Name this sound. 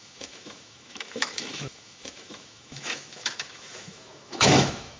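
truck engine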